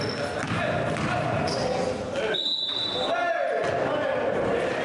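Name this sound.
basketball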